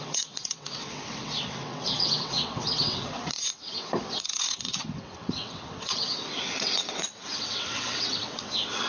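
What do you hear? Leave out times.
Socket ratchet wrench clicking as a bolt on a starter motor is tightened, with several sharp metal knocks along the way.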